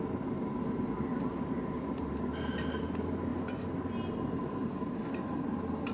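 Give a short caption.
Steady street noise with traffic and a thin steady tone, with occasional light clinks of a metal spatula on an iron tawa.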